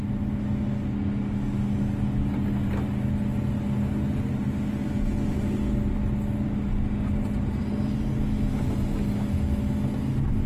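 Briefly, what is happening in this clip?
Kobelco SK250-8 excavator's diesel engine running steadily under working load while the bucket digs mud from a ditch, heard from the cab.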